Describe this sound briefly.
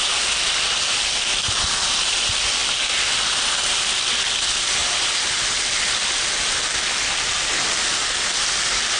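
Veal saltimbocca (floured veal topped with prosciutto and sage) sizzling steadily in hot butter in a non-stick frying pan as the slices are turned over with tongs.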